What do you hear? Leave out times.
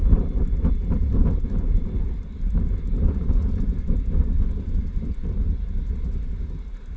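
Bicycle ride heard from a handlebar camera: a steady low rumble of wind on the microphone and tyres rolling on asphalt.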